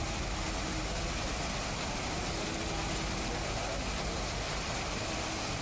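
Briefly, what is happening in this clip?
Steady, even rushing noise of water.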